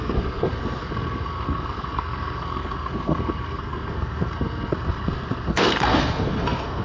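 Tannerite charge (2.5 lb) packed in a washing machine detonating, set off by a rifle shot: a sharp double crack about five and a half seconds in, followed by a rumble that dies away over about a second. A steady low background rumble runs underneath.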